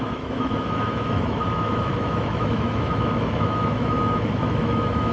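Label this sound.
reversing alarm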